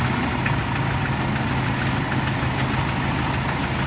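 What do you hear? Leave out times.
Engine of a small tracked crawler carrier running steadily as the machine drives along.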